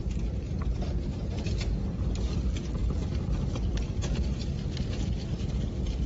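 Crumpled paper and bags burning in a fireplace: a steady low rush of flames with scattered small crackles and ticks.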